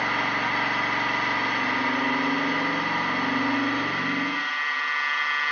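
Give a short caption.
Mini milling machine driven by a 1 HP servo motor through a toothed belt, its 3-inch fly cutter taking a single facing pass across 6061 aluminum: a steady high whine over a lower hum.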